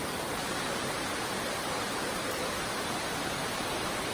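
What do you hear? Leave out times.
Rushing water of a tiered waterfall cascading over rock steps.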